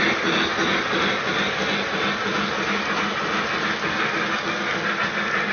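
Lionel Polar Express model train running on metal track: a steady rolling rumble of wheels with motor hum and faint clicks as it passes.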